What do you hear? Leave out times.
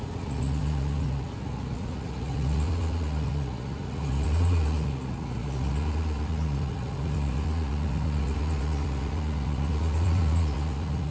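Ram 1500 TRX's supercharged 6.2-liter Hemi V8 running at low speed under load as the truck crawls up a steep ramp. Its pitch rises and falls again and again with small throttle blips.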